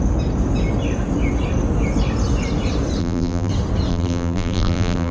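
Outdoor ambience: a steady high insect buzz with a bird calling in a quick series of short chirps, about three a second, over a low background rumble.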